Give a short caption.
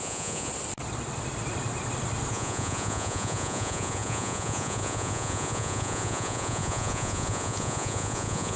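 Steady, high-pitched drone of insects.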